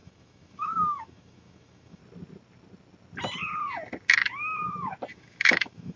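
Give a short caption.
Young kittens mewing: about four short, high-pitched mews, each rising and falling.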